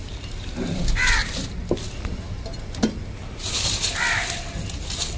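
A crow cawing twice, harsh calls about three seconds apart, with a few faint clicks from dry twigs as kindling is lit in a mud stove.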